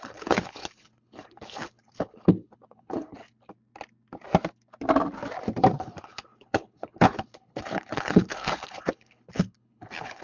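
Crinkling, crackling and tearing of packaging as a Black Diamond hockey card box is opened by hand, with its foil card packs rustling and clicking as they are pulled out and stacked on the table.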